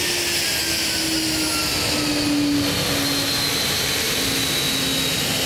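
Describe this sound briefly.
WhiteKnightTwo carrier aircraft's turbofan jet engines running as it taxis past, a steady jet noise with whining tones that slowly fall in pitch.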